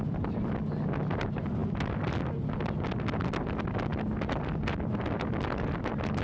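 Strong wind buffeting the microphone aboard a moving jet boat, over a steady low engine drone.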